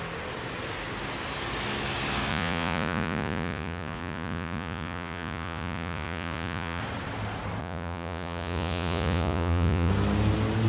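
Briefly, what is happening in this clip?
City street traffic: vehicles pass close by with a steady hiss of tyres and engines.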